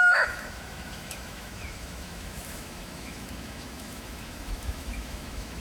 Der Hahn und seine Hühner. Auf dem Misthaufen an einem viel zu warmen Wintertag. Jedoch lag Schnee …
Und ein Flugzeug zieht am Himmel vorüber.
Bayern, Deutschland, 22 February 2022